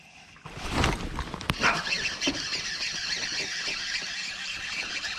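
Casting with a baitcasting rod and reel: a loud rush of the swing about half a second in with a couple of clicks, then a steady high whir from the reel.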